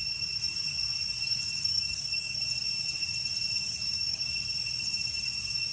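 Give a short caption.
Steady, unbroken high-pitched insect drone over a low rumble.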